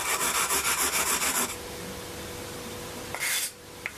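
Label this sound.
rubbing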